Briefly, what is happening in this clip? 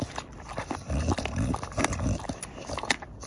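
Bulldog-type dog chewing and crunching a raw black-feathered chicken carcass.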